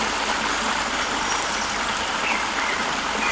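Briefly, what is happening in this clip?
Running water: a steady, even rush of falling and flowing water.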